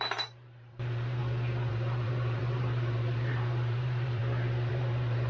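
A quick metallic clink of a broken connecting-rod fragment on aluminium engine parts. About half a second in, a loud steady machine hum with hiss starts and runs until it cuts off suddenly near the end.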